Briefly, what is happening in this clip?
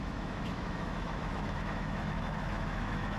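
Automated side-loader garbage truck driving past.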